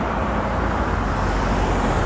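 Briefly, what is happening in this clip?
Road traffic: cars passing one after another, their tyre and engine noise swelling and fading over a steady hum.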